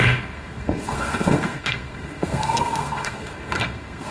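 Light handling noises of paracord being worked at a wooden bench: a sharp swish just after the start, then scattered soft clicks and scuffs.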